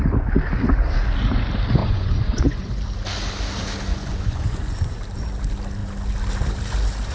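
Water sloshing and splashing around a camera held at the surface, over a steady low engine drone. About three seconds in, the hiss of a jet of spraying water joins in.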